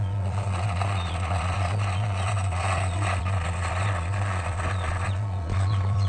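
Wahl electric hair clipper buzzing steadily with a constant low hum as it shears through a full beard close to the skin, a rasp of cut hair over the motor's buzz.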